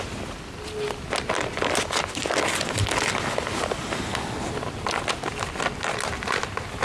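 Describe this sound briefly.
Newspaper crinkling under a Chihuahua puppy's paws as it walks about on it, in irregular clusters of sharp crackles.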